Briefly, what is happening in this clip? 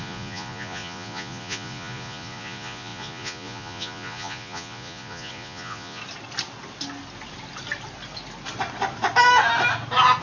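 Fish pieces being washed by hand in a metal basin of water, with small splashes and drips throughout.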